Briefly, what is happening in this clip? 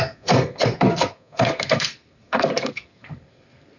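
Screwdriver backing screws out of a keyboard case.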